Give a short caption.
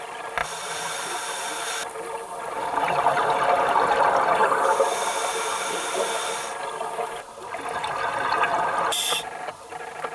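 Scuba breathing through a regulator underwater, in a slow, regular cycle: a short hiss on each inhale.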